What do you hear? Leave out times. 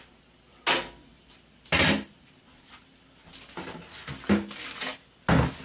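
Cookware clattering on a stovetop.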